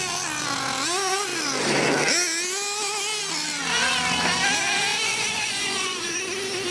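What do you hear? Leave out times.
1/8-scale Losi nitro RC buggy's Go-Tech .21 two-stroke glow engine, a high-pitched whine revving up and down without a break as the buggy is driven.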